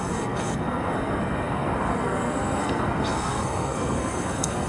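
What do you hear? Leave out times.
Steady low rumble of distant city traffic heard from a rooftop.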